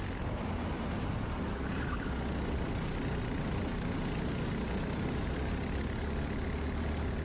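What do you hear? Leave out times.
Four-stroke Briggs & Stratton LO206 kart engine running hard at racing speed, heard loud and steady from on board the kart, with other kart engines close by.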